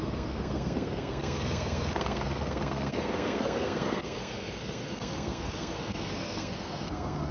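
Light helicopter with a shrouded fenestron tail rotor running close by, a loud steady rotor and turbine noise that jumps in level and tone at several abrupt cuts and stops suddenly near the end.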